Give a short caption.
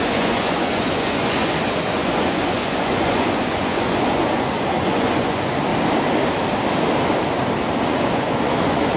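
A long container freight train passing at speed: a loud, steady rumble of wagons and wheels, with a stream of clacks as the wheels run over rail joints.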